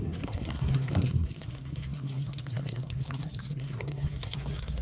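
A Saipa Pride car's 12-volt electric fuel pump, rigged as a water pump, running with a steady low hum while a jet of water from its hose nozzle splashes onto the pond. The pump is half burnt out, which the uploader says weakens its pressure and reach.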